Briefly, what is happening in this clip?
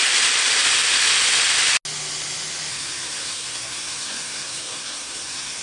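Whole chicken sizzling in a pot of hot juices, a steady frying hiss.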